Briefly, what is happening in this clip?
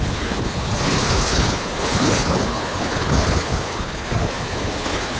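Strong wind gusting on the microphone over the rush of sea waves past a sailing catamaran under way.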